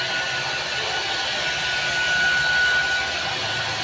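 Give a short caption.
Handheld hair dryer running steadily on wet hair.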